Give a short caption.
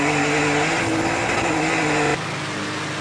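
Hyundai Genesis Coupe hill-climb race car's turbocharged engine revving hard, pitch climbing and falling off again through gear changes, over tire and gravel noise as the car slides on a dirt road. The sound jumps abruptly several times between passes.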